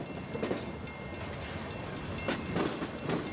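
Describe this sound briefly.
Passenger railcars rolling past at low speed, their steel wheels clacking over rail joints in irregular clusters of sharp knocks, with a faint steady high wheel squeal underneath.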